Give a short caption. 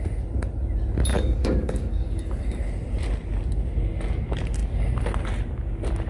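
Footsteps crunching on gravel, irregular short crunches and clicks over a steady low rumble.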